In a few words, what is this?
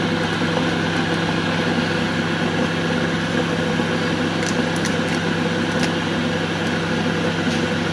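electric kettle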